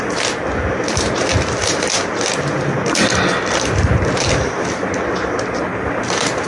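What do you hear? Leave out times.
3x3 Rubik's cube being twisted by hand: irregular plastic clicks of its layers turning, now single, now in quick runs of several turns.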